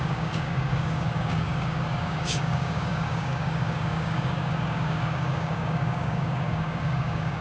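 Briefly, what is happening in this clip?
Claas Jaguar 970 forage harvester with its MAN V8 engine running steadily under load while chopping sorghum.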